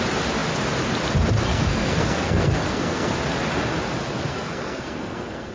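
Steady rain with two short low rumbles of thunder, about one and a half and nearly two and a half seconds in; the rain fades out near the end.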